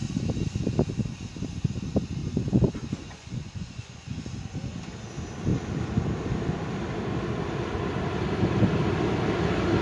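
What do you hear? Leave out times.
PKP Intercity EP07 electric locomotive running light past at close range during shunting.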